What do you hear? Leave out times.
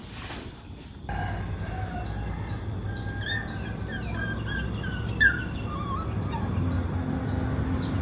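Two puppies play-fighting.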